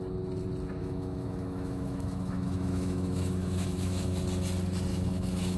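Dry fallen leaves rustling and crunching under a bandog and a goat scuffling over them, busier from about halfway in. A steady mechanical hum runs underneath.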